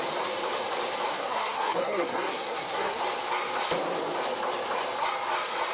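Power hammer beating rapidly on a thin steel sheet held in tongs, a fast continuous clatter of blows, with heavier strikes about every two seconds. The blows are forging a hammered texture into the metal.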